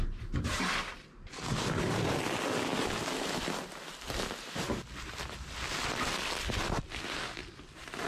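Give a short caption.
Rummaging and handling sounds: irregular knocks and clunks.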